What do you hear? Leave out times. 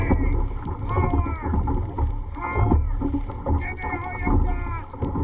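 Dragon boat crew paddling at race pace, about 70 strokes a minute.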